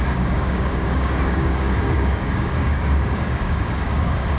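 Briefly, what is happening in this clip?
Turboprop engines and propellers of a Bombardier Dash 8 Q400 heard inside the cabin while taxiing onto the runway: a loud, steady drone with low propeller tones.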